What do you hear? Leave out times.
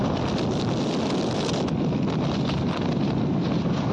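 Steady wind rush buffeting the microphone, over the running engine and tyre noise of a vehicle travelling along a highway.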